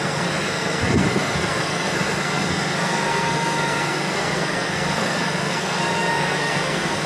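GWR Class 802 bi-mode IET train standing at the platform, its on-board equipment running with a steady mechanical hum and several faint high whining tones. A short low thud about a second in.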